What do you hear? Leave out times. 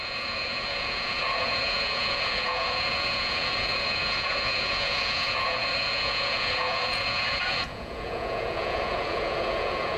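Onboard sound system of an O-gauge model steam locomotive standing at a station.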